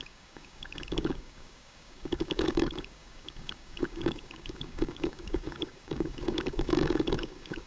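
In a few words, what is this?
bicycle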